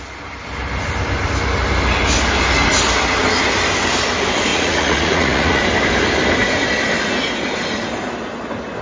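GE P42DC diesel locomotive, with its 16-cylinder engine, passing close by at speed with a passenger train. The engine's low rumble swells in about half a second in and is loudest for the next few seconds. Then the wheel and rail noise of the passing coaches slowly fades as the train moves away.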